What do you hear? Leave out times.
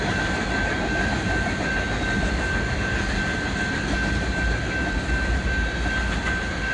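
BNSF freight train of covered grain hopper cars rolling past, steel wheels clattering over the rail joints in a steady clickety-clack, with a steady high-pitched whine over the rumble.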